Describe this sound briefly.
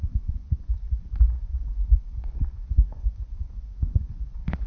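Underwater noise heard through a submerged camera's housing.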